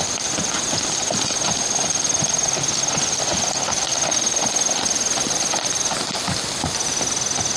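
A horse's hoofbeats on arena sand as it lopes under a rider, an uneven run of faint thuds and clicks. A steady high insect trill runs behind them.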